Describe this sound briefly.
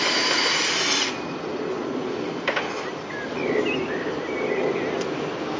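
Cordless drill driving screws into wooden shingle panels.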